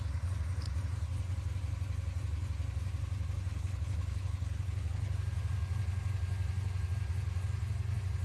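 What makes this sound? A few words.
rumble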